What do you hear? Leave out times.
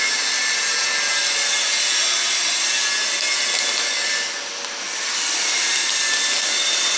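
Thin plastic wrapping rustling and crinkling as it is handled, over a steady hiss.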